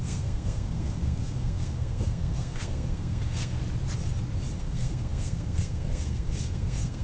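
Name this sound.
scraping tool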